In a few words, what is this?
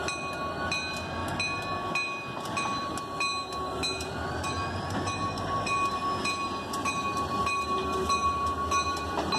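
diesel locomotive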